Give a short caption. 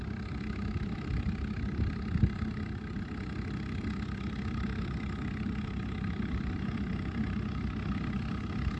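Swaraj 855 tractor's three-cylinder diesel engine running steadily under load while it drives a PTO fan that sprays wet mud, growing gradually louder as the tractor comes closer.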